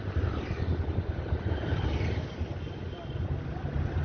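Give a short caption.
Steady low engine and road rumble of a moving bus, heard from on board.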